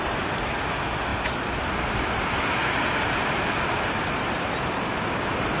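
Steady rushing outdoor noise, swelling slightly in the middle, with a single faint click about one and a half seconds in.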